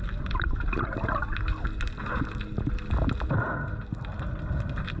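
Seawater gurgling and bubbling around a freediver, with irregular sharp clicks and knocks over a low rumble.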